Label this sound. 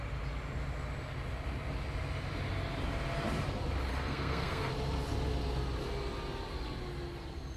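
rumble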